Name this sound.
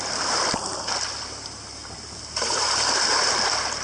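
waves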